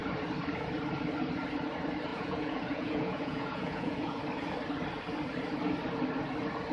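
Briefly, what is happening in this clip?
Commercial dishwasher running: a steady rush of spraying water over a pump hum.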